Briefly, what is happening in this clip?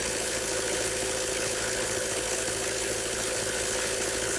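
Diesel car engine idling steadily.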